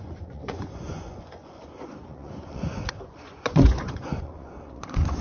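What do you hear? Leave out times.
Handling noises of a person climbing into a wooden cupboard: scattered knocks and bumps against the wooden panels and door, with clothing rustling in between.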